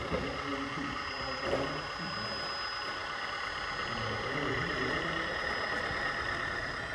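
Volvo BL71 RC hydraulic backhoe loader model with its diesel engine sound idling steadily, and a thin steady high-pitched whine that breaks off briefly near the end.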